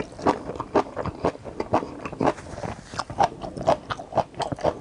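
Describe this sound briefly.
Close-miked eating of Chapagetti black-bean noodles: a steady run of wet chewing clicks and crunchy bites.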